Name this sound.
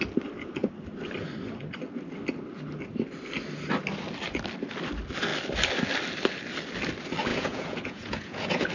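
chewing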